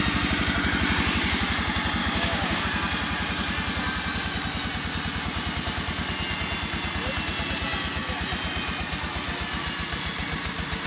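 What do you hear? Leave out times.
Band sawmill cutting lengthwise through a teak log, the blade running steadily through the wood over the hum of its drive engine under load.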